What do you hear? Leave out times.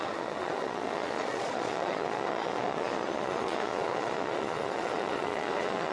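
New York City subway train on the 6 line, heard from inside the car, running loud and steady through the tunnel after pulling out of the station. The wheels and car give a dense rumble with scattered clicks over the rails.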